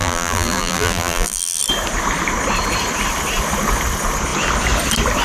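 A cast with a spinning rod and slip bobber: the line hisses off the spool for about half a second, about one and a half seconds in. Faint water ambience follows, with a few small clicks of the reel near the end.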